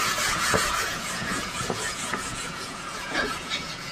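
Whiteboard being wiped clean: a soft rubbing hiss that fades over the first few seconds, with a few faint ticks.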